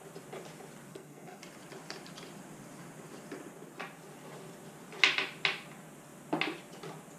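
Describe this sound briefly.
Irregular sharp clicks and knocks from handling a headlight housing.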